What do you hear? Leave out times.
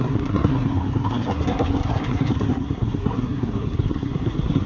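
Several motocross bikes running at close range, loud and steady, with the throttles blipped up and down now and then.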